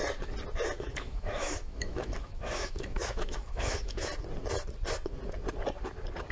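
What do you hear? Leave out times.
A person chewing mouthfuls of stir-fried vegetables and rice, a quick uneven run of small crunches and mouth clicks.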